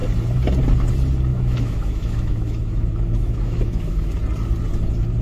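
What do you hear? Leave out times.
Toyota FJ Cruiser's V6 engine running as it drives over a rough dirt track, heard from inside the cabin: a steady low rumble with the engine note rising and falling, and a few knocks and rattles from bumps.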